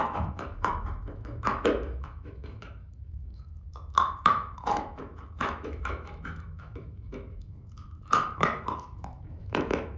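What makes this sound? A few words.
chalk eating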